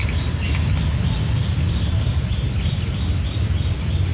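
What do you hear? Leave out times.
Two cats eating from a plastic plate.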